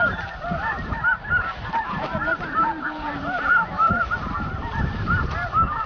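A flock of snow geese calling: a dense, unbroken chorus of short, high yelping honks overlapping one another, over a low rumble.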